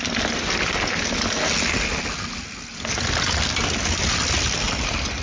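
Mountain bikes rolling past on a dirt singletrack, tyres crunching over dirt and pine needles with rapid clicking. A second, louder pass with a low rumble starts a little after two and a half seconds in.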